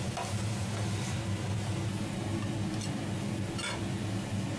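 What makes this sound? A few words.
cooking torch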